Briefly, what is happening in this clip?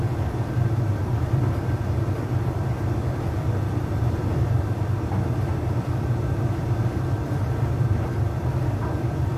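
Arçelik 3886KT heat-pump tumble dryer running on a cottons eco cycle: a steady low hum from its inverter drum motor and heat-pump unit as the drum tumbles the load, with a few faint knocks.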